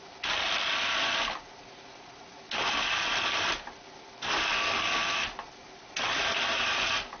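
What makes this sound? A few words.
robot motor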